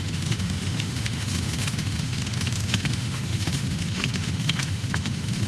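Fire burning with a steady low rush and many quick crackles and snaps. Two of the snaps, in the second half, are louder than the rest.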